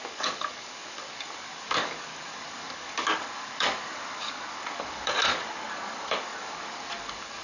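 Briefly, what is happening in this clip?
A plastic fashion doll's feet tapping step by step down a plastic dollhouse staircase.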